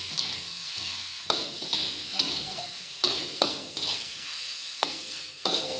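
Noodles being stir-fried in a steel wok: a steady sizzle under the scrape and clack of a metal spatula and round ladle against the wok, about once a second as the noodles are tossed.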